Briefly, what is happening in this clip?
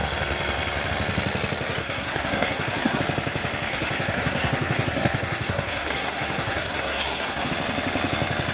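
Fermec backhoe loader's diesel engine idling steadily, with people's voices over it.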